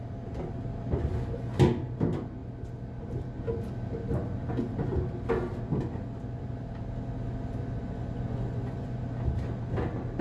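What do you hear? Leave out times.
A steady hum.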